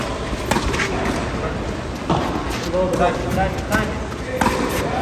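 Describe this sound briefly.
Tennis balls being hit with racquets on a clay court.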